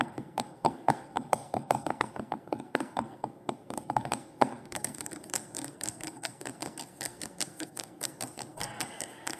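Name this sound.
tapping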